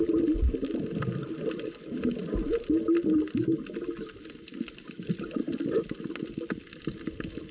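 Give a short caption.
Underwater sound picked up by a submerged camera over a coral reef: muffled water movement against the camera with a steady crackle of small clicks.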